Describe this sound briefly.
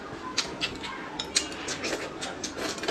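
Eating noodle soup close to the microphone: chopsticks click and scrape against a ceramic bowl many times, with slurping of noodles and broth and chewing in between.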